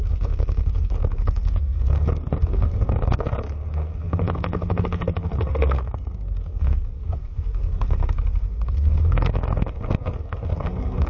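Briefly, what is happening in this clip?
Honda Pioneer 500 side-by-side's engine running as it drives over a dirt trail, its pitch rising and falling with the throttle, with knocks and rattles from the rough ground.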